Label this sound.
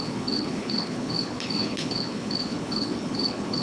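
cricket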